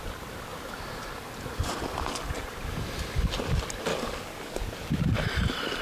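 Wind rumbling on the microphone, with scattered low thumps and rustles that are loudest about five seconds in.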